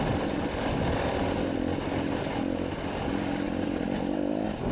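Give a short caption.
Dirt bike engine running while riding up a rocky trail.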